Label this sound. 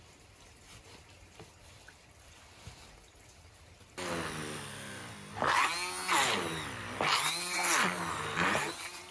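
immersion blender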